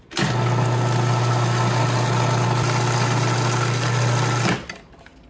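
Food processor motor running steadily for about four seconds, starting abruptly and then cutting off.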